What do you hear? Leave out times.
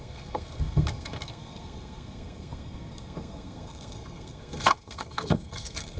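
A handful of sharp knocks and rattling clatters on a bass boat's deck as a small largemouth bass is lifted aboard and unhooked, over steady wind noise on the microphone.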